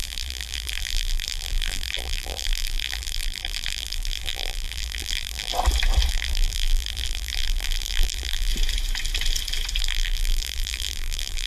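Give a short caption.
Underwater ambience over a rocky reef.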